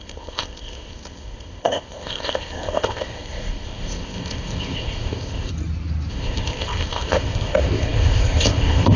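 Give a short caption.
Steel ladle scooping cow-leg soup and clinking against the pots as broth and pieces are ladled into a clay pot.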